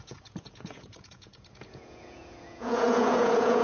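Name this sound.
honeybee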